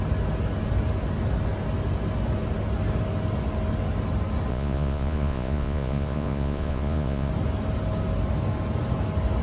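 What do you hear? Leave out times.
Steady drone of bakery machinery: a low hum with a rushing noise and a faint steady whine over it, unchanging throughout.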